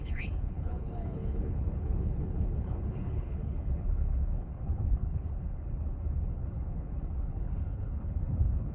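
Steady low rumble of a car's engine and tyres heard from inside the cabin while driving at highway speed.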